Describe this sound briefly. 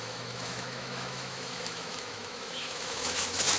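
Honeybee swarms held in woven sacks buzzing in a steady low hum, with rustling and crinkling from the sack and paper being handled several times.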